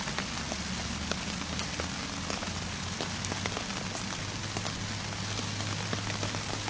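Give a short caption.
Steady rain falling on leaves.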